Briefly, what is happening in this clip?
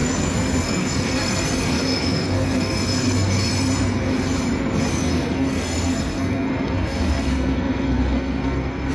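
Electric commuter train running out of a tunnel and past at close range, with a steady rumble and hum.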